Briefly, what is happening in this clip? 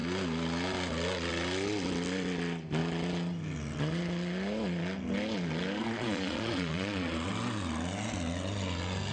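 Off-road race buggy and truck engines revving up and down again and again under hard driving, with a steadier low engine note underneath.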